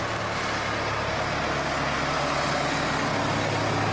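Valtra tractor's diesel engine running steadily under load, working to pull a tree down.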